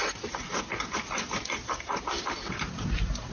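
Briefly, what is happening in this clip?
Someone biting into and chewing a crisp, flaky fried pastry: the crust crackles and crunches as flakes shatter, with chewing in between.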